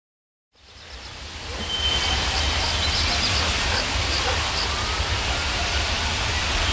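Open-air ambience fading in about half a second in: a steady rushing hiss with a low rumble, as from wind on the microphone, and a few short high bird chirps.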